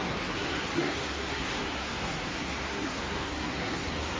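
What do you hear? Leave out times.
Steady rain falling on wet paving, an even dense hiss.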